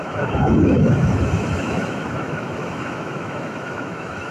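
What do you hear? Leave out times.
Sea surf breaking on a pebble beach: a steady rush of waves with foam washing up over the stones.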